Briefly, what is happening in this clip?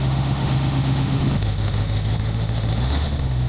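Freshly built Rover V8 firing up for the first time.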